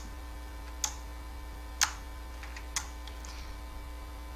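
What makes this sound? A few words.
clicks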